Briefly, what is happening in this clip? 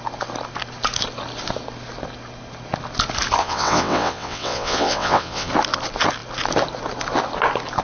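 Close-miked eating: crunching bites into a fried egg roll and chewing, heard as many short crackles and clicks.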